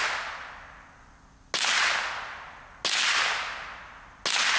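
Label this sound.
rifle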